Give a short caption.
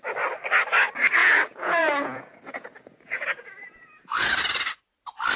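Vulture calls.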